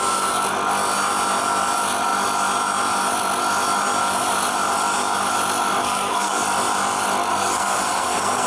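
Small bench grinding wheel running wet, grinding the edge of a watch glass to round it to size: a steady hiss with a steady whine through it.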